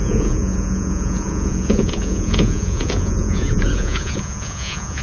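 Steady high drone of insects, such as crickets, over a continuous low rumble, with a few light clicks and knocks about two to three seconds in.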